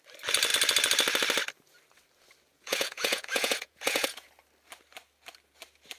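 Airsoft rifle firing on full auto. First comes one rapid burst of about a second, then four short bursts in quick succession. After them come faint ticks, about three a second.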